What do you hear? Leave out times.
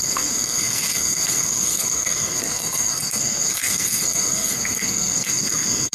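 Steady high-pitched chorus of insects, two unbroken shrill tones, with scattered short clicks and crackles over it.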